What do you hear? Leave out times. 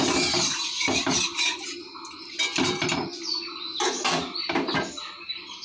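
Water poured from a steel vessel into a hot aluminium kadai of freshly dry-roasted moong dal.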